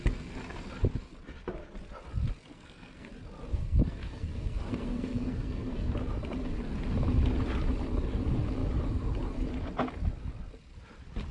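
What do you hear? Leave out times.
Giant Reign 29 full-suspension mountain bike ridden down rocky singletrack: a continuous rush of tyre and trail noise with sharp knocks as it hits rocks.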